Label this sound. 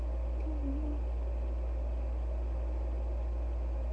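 humming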